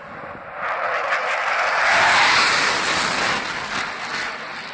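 Blue Angels F/A-18 Hornet jet passing overhead: jet engine roar that builds about half a second in, is loudest around the middle and then fades away.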